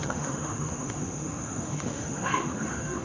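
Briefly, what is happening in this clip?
Crickets trilling steadily, one unbroken high-pitched chirr, over faint low rustling and handling noise.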